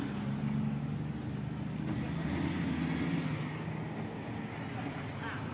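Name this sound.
buggy engine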